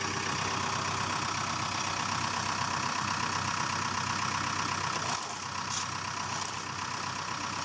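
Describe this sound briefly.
Battery-powered toy excavator running its arm motor, a steady engine-like whirr, with a few short clicks along the way.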